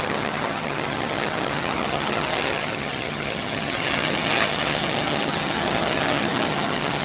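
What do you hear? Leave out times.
Ocean surf breaking and washing up a sandy beach: a steady rushing hiss of waves and foam that swells louder in places as sets come in.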